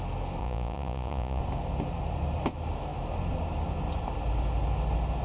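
Car engine idling steadily. About two and a half seconds in there is one sharp knock as a plastic lid is set down on a plastic tub.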